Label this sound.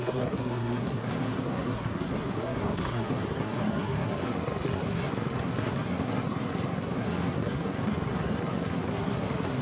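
go-kart engine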